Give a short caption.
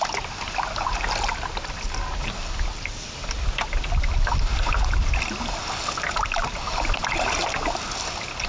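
Canoe being paddled.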